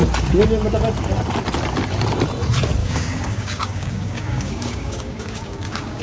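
Footsteps on a dirt lane with faint voices in the background, mostly in the first second.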